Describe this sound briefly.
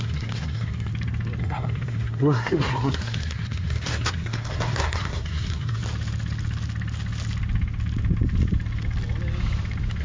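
A steady low engine hum, with a few faint clicks over it.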